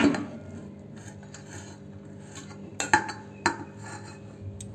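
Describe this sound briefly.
A metal spatula scrapes and clinks against a steel kadai and a steel plate as cooked noodles are pushed out of the pan.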